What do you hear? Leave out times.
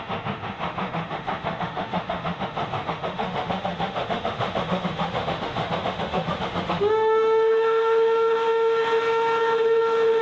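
Steam locomotive working along the line, its exhaust beats growing steadily louder and quicker as it comes closer.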